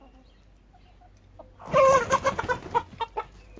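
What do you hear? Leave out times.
A flock of backyard chickens clucking intermittently.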